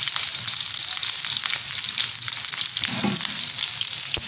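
Sliced red onion frying in hot oil with mustard seeds in a non-stick frying pan: a steady sizzle with scattered crackles, and a light knock near the end.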